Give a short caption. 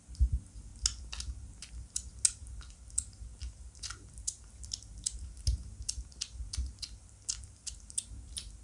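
A five-week-old British Shorthair kitten eating shredded wet food from a plate.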